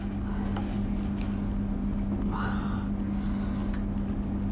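Hands tearing apart a braised lamb rib, giving a few soft, wet tearing and squishing sounds over a steady low hum.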